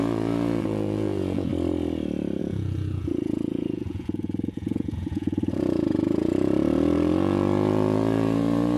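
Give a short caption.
Dirt bike engine ridden on a trail, its pitch rising and falling repeatedly as the throttle is opened and eased off.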